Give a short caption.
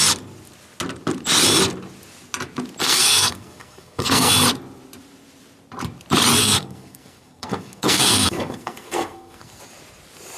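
Cordless drill spinning in about a dozen short bursts, backing the sheet-metal screws out of an outdoor AC condenser unit's top and panels.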